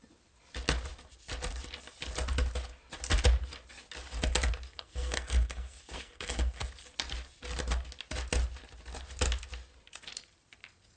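Pecans being chopped on a plastic cutting board with a handheld stainless round-blade chopper: faint, repeated strikes of the blade through the nuts onto the board, about two a second, with the crunch of nut pieces.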